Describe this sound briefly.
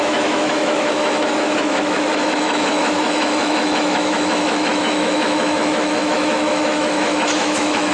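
Fish feed production line machinery running: motors and processing machines give a loud, steady hum with several held tones.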